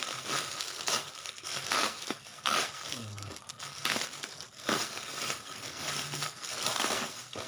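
Clear plastic bag crinkling and crackling in irregular handfuls as it is pulled and torn open by hand.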